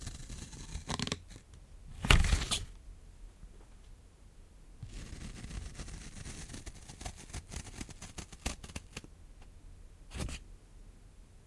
scissors cutting paper
cutting, paper, scissors